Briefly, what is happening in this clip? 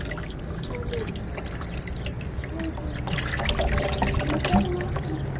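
Water trickling and splashing in small irregular splashes.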